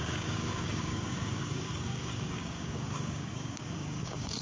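Steady engine-like motor drone, with a few sharp clicks near the end.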